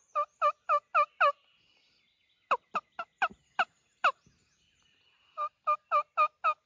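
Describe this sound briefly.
Hen turkey yelping from a hunter's turkey call.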